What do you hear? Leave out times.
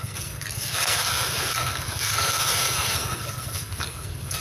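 Dry banana leaves rustling.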